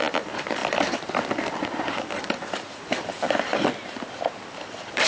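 A cardboard phone box being opened by hand: soft scattered rustles, scrapes and taps as the fitted lid slides off, with a louder rustle just before the end.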